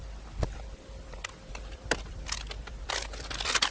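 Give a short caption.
Crinkling of a plastic anti-static shielding bag as circuit boards are slipped into it, in two long spells, with scattered clicks from the boards being handled and pulled from a card cage.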